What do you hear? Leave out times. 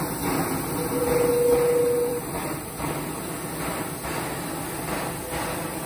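Pere Marquette 1225's excursion train running past, a steady rumble with regular clicking from the wheels.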